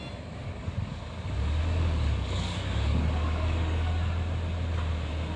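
Concrete mixer truck's diesel engine running with a low steady drone as the truck reverses slowly, getting louder about one and a half seconds in.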